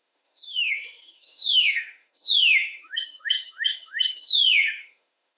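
A songbird singing one phrase of high, falling slurred notes, with a quick run of shorter falling notes in the middle, lasting about four and a half seconds.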